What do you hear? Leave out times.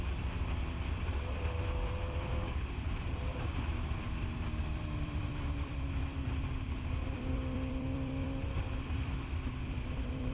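Sport motorcycle engine under way on the road, its note holding steady for stretches, easing down as the throttle closes and climbing again as it accelerates.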